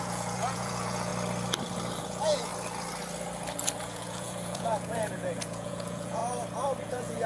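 Steady hum of vehicle engines and traffic on a busy road, with indistinct voices talking.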